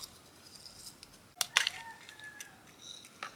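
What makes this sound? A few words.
plastic wrapper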